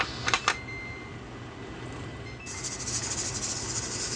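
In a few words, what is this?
pressure canner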